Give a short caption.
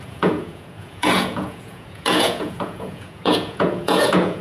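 Metal spatula scraping and turning food in an aluminium wok while stir-frying glass noodles with egg.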